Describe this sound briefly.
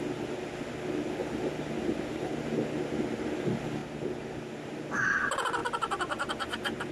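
A man drinking from a small glass.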